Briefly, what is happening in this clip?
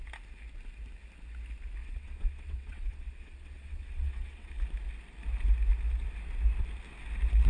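Wind buffeting the microphone as a mountain bike rolls down a dirt forest road, a gusty low rumble that grows louder as the bike picks up speed, with the tyres and bike rattling over the gravel and a few sharp clicks from bumps.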